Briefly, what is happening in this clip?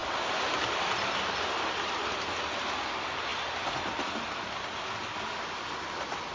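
OO gauge model trains running past close by on the layout's track.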